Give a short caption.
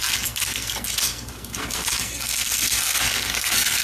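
Plastic film being peeled off a hot, just-microwaved frozen lasagna tray, crinkling in a series of short rustles.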